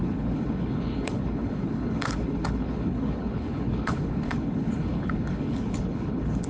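Small plastic clicks and taps from a Honda key fob's case halves and tiny buttons being handled and pressed together: a handful of sharp, irregular clicks, the loudest a little over one and a half seconds in, over a steady low hum.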